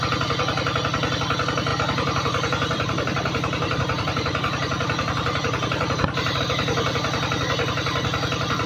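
Small motor of a miniature model water pump running steadily with a fast, even chugging buzz, briefly interrupted about six seconds in.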